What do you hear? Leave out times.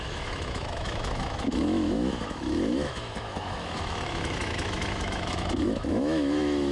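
Enduro motorcycle engine heard close up from the rider's helmet, revving up and down over and over as the throttle is opened and shut and gears are changed on a rough dirt track.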